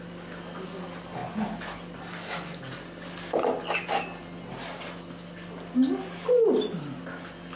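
Pug puppy licking and smacking at food offered on fingers and a spoon, with a few short sharp sounds about halfway through.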